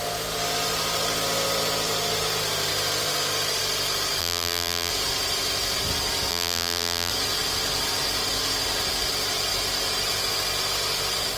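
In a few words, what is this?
car engine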